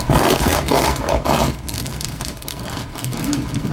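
Serrated bread knife sawing through the crisp crust of a freshly baked sourdough loaf: several scratchy, crunching back-and-forth strokes in the first two seconds, then fainter cutting.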